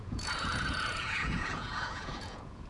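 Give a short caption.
Spinning reel being cranked against a hooked stingray.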